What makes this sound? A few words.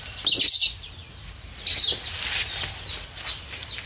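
monkey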